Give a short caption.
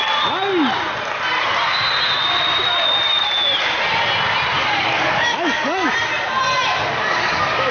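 Sneakers squeaking on a hardwood volleyball court, short squeaks over and over, with the occasional sharp smack of the ball being hit. Voices of players and onlookers run throughout in a large, reverberant gym.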